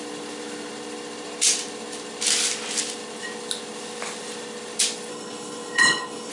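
A metal spoon scraping and clinking against a glass mixing bowl as cookie dough is scooped: a few sharp knocks and a scrape, the loudest a ringing clink about five and a half seconds in, over a steady low hum.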